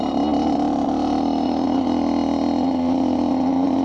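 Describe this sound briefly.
Dirt bike engine running steadily under way.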